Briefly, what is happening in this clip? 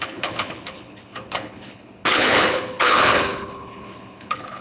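Hand tools working the bolts of a truck axle's drum-brake backing plate: a series of short metallic clanks and scrapes, some in quick pairs.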